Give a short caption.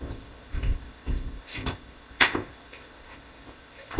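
Scattered knocks, clicks and rustles of things being moved and handled as someone rummages for something.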